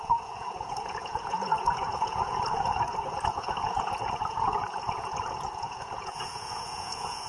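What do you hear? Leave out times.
Underwater ambience heard through a diving camera: a steady crackling hiss.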